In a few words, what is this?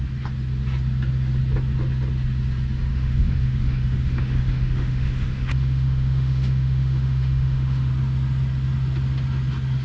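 truck engine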